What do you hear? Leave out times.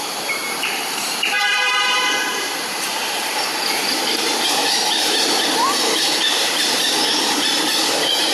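Steady outdoor background noise with groups of short high chirps.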